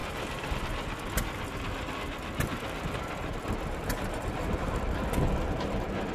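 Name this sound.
hit-and-miss engine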